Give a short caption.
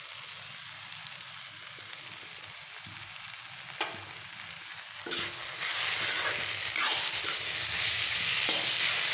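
Chow mein noodles sizzling as they are stir-fried in a hot metal wok, with a steel spatula stirring and scraping them and tapping against the pan.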